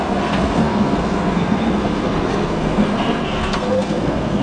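A city tram running along street track, heard from inside at the front of the car: a steady rumble of steel wheels on the rails with a low motor hum and a few faint clicks.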